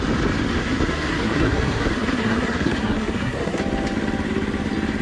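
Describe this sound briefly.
Motorcycle engine running steadily on the move, with a dense, even rumble and no breaks.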